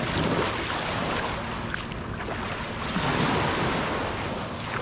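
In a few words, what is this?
ocean waves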